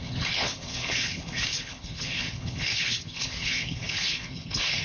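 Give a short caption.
Hands tossing and mixing sliced bitter gourd in a terracotta bowl to coat the slices with salt.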